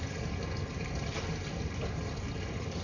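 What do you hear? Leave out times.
Steady running water splashing and trickling, from the circulation of an open-top aquarium.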